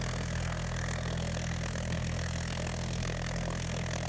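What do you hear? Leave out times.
Rolls-Royce Griffon V12 engine of a Spitfire FR XIV idling steadily, propeller turning, with an even, unchanging beat.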